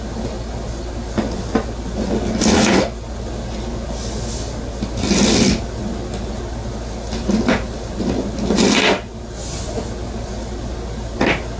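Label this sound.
magnet battery train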